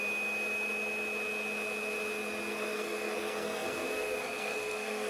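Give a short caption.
Electric round-knife cloth cutter (JAKTEC) running steadily with a constant high whine as its blade cuts through folded fabric.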